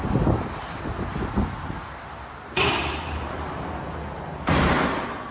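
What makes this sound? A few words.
door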